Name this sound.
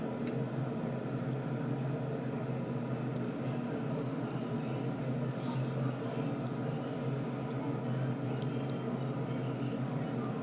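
background hum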